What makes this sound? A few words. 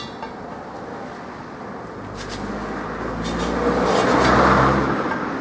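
vehicle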